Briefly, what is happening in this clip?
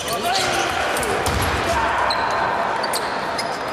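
Fencers' footwork on a sports-hall piste, with repeated thuds and stamps and many sharp clicks. Voices are heard in the echoing hall.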